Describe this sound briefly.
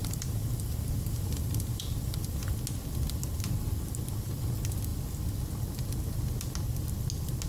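Wood logs burning in a fireplace: a steady low rumble with frequent sharp crackles and pops scattered throughout.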